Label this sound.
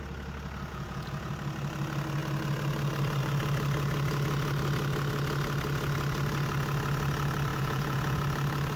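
diesel engine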